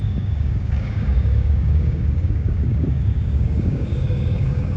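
Several modified cars idling and creeping forward in a queue, their engines and exhausts making a steady low rumble.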